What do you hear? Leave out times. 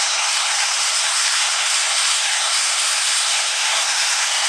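John Deere farm stock tractor's diesel engine running flat out under load as it drags a weight-transfer pulling sled, a loud steady drone and hiss.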